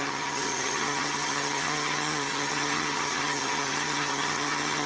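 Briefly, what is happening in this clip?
Countertop jug blender's motor running steadily, blending apple pieces with milk and aloe vera drink into a shake.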